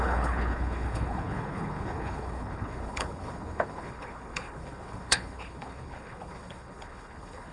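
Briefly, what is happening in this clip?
Tools and parts handled at the front of a VW 1.9 diesel engine: a few scattered sharp metal clicks and knocks over a low steady rumble.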